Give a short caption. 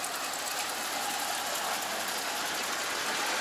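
ANR460 rice combine harvester running, its engine and reaping and threshing machinery making a steady, loud noise as it cuts lodged, flattened rice.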